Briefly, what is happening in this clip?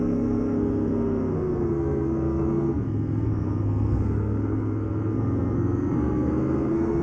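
Aprilia Tuono V4 R APRC's V4 engine through its stock exhaust, heard from the rider's seat under way.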